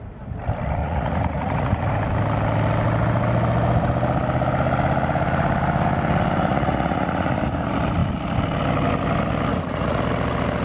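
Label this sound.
truck engine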